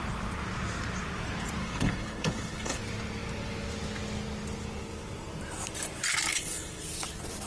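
Car doors being opened: two sharp latch clicks about two seconds in, then a louder rattling clack a little past halfway, over a steady low hum.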